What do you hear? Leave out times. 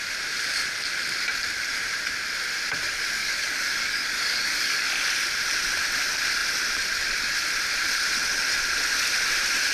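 Whitewater rapids rushing around a kayak as it runs them: a steady hiss of broken water, with a few short knocks.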